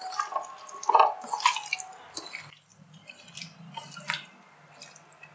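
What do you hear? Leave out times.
A bare hand squeezing and mixing chicken pieces in a wet spiced curd marinade with dry flour in a bowl.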